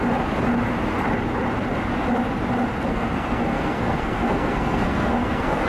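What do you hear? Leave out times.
Tsukuba Express commuter train heard from inside its rear cab while running on an elevated track: a steady rumble of wheels on rail with a constant hum.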